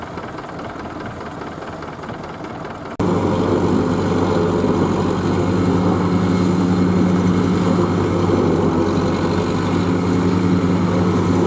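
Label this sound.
tractor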